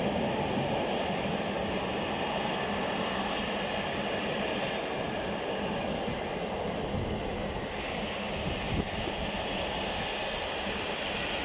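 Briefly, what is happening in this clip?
Freight train passing at close range.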